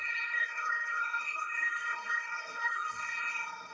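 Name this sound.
ambulance siren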